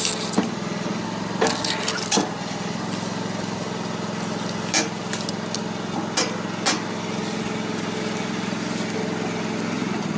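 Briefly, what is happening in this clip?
Gasoline chainsaw running steadily as it cuts through a rack of stacked firewood logs.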